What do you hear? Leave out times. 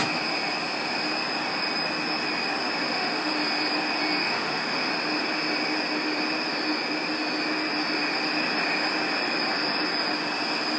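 Ten racks of HP EVA (Enterprise Virtual Array) storage-array alarm buzzers screaming together in a continuous high-pitched tone over the steady rush of equipment cooling fans. The alarms signal that one of the two redundant power feeds has been cut.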